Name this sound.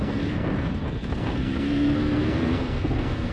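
motorcycle engine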